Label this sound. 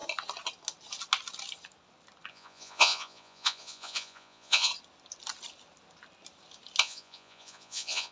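bangles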